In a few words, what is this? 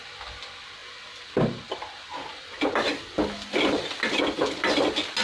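spoon stirring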